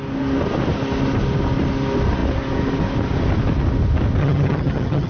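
Power boat running fast: a rumbling engine drone with the rush of churning wake water, and wind buffeting the microphone.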